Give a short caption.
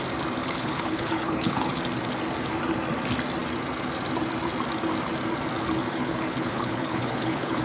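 Bathroom sink tap running steadily while hands scoop and splash water onto a face, with a few small knocks.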